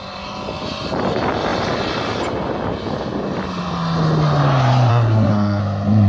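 Competition car's engine running hard as the car drives up the road and passes close by. It grows louder, its pitch drops about three and a half to four and a half seconds in, and it stays loud to the end.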